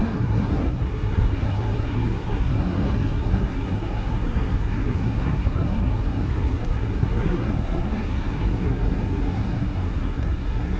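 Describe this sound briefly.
Motorcycle being ridden at speed: a steady, loud rush of wind on the microphone over a faint engine note that drifts slowly up and down in pitch.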